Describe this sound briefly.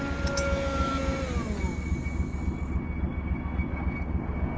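Shoe toe-lasting machine running over a steady low factory rumble. Its motor whine holds steady.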